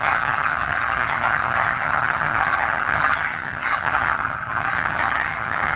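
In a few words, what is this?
animal chorus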